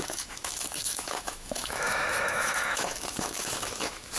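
Cellophane shrink wrap being torn open and peeled off a CD box set: a run of sharp crackles and crinkles, with a longer drawn-out tear about two seconds in.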